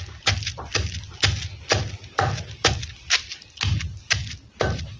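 A pestle pounding fried taki fish, garlic and green chilli in a stone mortar: a steady rhythm of dull strikes, about two a second, each with a sharp click as it hits.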